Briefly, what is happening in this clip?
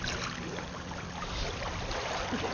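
Water rushing and splashing along the hull of a MacGregor 26M sailboat under way, a steady hiss with a faint low hum beneath it.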